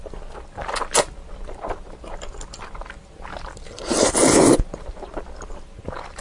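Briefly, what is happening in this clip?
Close-miked slurping of flat glass noodles out of hot soup: three long slurps, the last the longest and loudest, with small wet chewing clicks in between.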